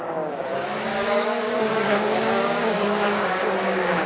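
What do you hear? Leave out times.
Rally car engines revving up and dropping back again and again as the cars accelerate, brake and shift through a cone course, with tyres squealing as they slide.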